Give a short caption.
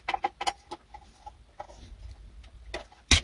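Small screwdriver turning screws out of a mixer's metal case: faint clicking and scraping that comes in runs of rapid ticks, with a few sharper single knocks as the case is handled.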